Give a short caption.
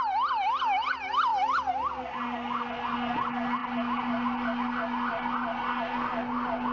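Fire engine sirens. A siren falls in pitch as one truck passes and moves away.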